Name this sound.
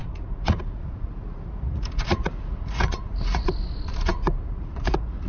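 fin comb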